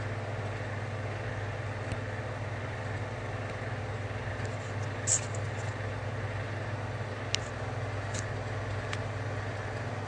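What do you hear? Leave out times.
Steady low mechanical hum with a few faint clicks.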